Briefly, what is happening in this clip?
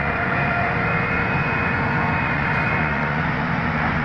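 Diesel engine and hydraulics of a demolition excavator running steadily under load, with faint whining tones that drift slightly in pitch.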